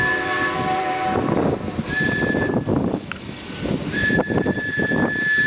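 A steam locomotive's whistle sounds once, briefly, from about half a second to one and a half seconds in, over passenger cars rolling past with wheel clatter. A thin steady high squeal, typical of wheel flanges on a curve, breaks off twice and comes back.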